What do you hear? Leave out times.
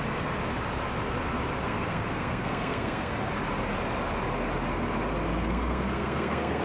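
Steady street traffic noise.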